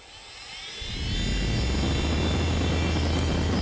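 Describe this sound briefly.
Electric motor and propeller of an Easy Glider Pro RC motor glider running up to full power: a high whine rising in pitch.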